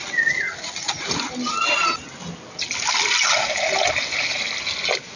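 Dry sand-cement crumbled by hand, trickling down onto the heap. About halfway in, water pours from a plastic bucket into a hollow in the dry powder for about two seconds, then stops.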